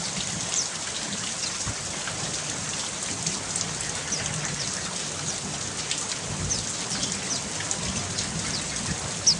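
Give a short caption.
Steady rain falling, an even hiss with sharp, high drop ticks scattered all through it.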